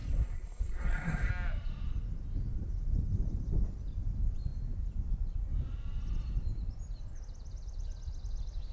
Parco del monte Pellegrino Palermo (ROMANSOUND)
pecorella e montone al pascolo (edirol r-09hr)